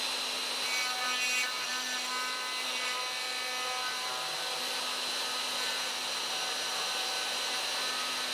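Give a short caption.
Hitachi plunge router running at speed, its high-speed-steel wood router cutter milling a slot in a 5 mm aluminium strip. It is a steady high whine over a low hum, and the tone turns harsher and shifts in a few stretches as the metal is fed past the cutter.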